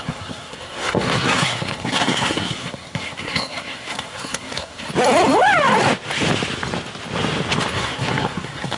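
Canvas swag and sleeping bag rustling and flapping as the swag's canvas is pulled shut from inside, with a zip run a little past halfway, its rasp rising and then falling in pitch for about a second.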